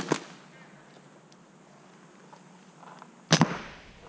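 Paintball marker firing two quick pairs of sharp pops, one pair right at the start and another near the end.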